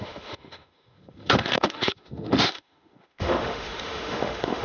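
Rumbling, then two short muffled rustling bursts of a camera being pushed through snow-covered brush. A moment later an even hiss of wind noise on the microphone sets in suddenly.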